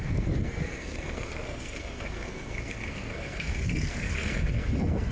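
Street ambience: an uneven low rumble that swells about half a second in and again near the end, over faint steady background noise.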